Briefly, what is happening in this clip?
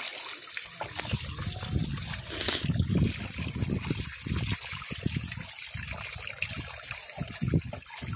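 Water running and trickling through a channel cut in a mud bank, flowing past mesh fish traps, with irregular low splashing and bumping.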